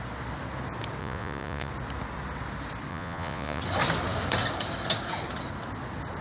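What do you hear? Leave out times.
Steady distant low rumble, slowly growing louder.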